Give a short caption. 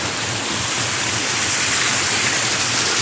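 Small mountain stream and waterfall.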